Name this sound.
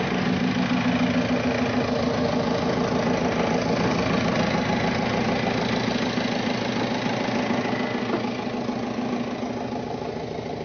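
boat engine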